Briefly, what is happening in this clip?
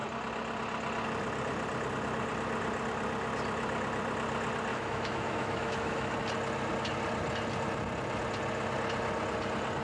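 A boat's Mercedes OM636 four-cylinder diesel running steadily under way at low revs.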